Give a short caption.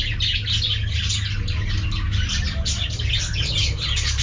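A flock of budgerigars chattering, with many overlapping chirps and squawks and no pause, over a steady low hum.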